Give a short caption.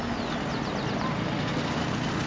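Street ambience of city traffic: a steady wash of cars moving round a square.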